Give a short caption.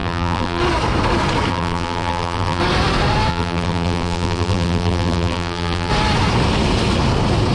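Electric dirt bike riding a bumpy dirt trail: steady wind and tyre rumble on the microphone, with a faint wavering whine from the electric motor.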